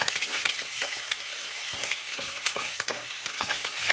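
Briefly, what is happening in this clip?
Eggs and turkey bacon frying in olive oil on an electric griddle.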